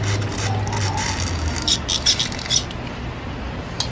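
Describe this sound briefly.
Short hissing bursts of aerosol carburetor cleaner sprayed through a small brass carburetor emulsion tube via the can's straw.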